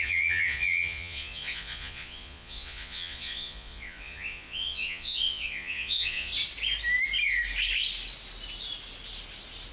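Birds chirping and twittering, many short quick calls overlapping one another, over a faint low hum.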